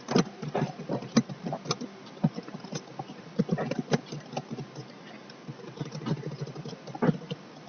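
Typing on a computer keyboard: irregular key clicks with short pauses between runs of keystrokes.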